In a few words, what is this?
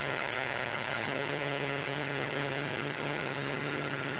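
truck engine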